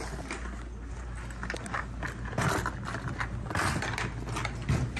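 Handling noise from gear being picked up and moved: light rustling with a few sharp knocks, the two loudest about two and a half and nearly four seconds in, and a third near the end.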